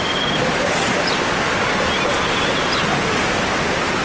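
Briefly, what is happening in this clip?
Rural outdoor ambience.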